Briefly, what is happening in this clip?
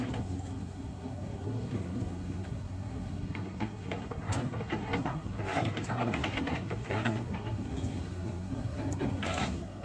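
A heavy engine running steadily at a low hum.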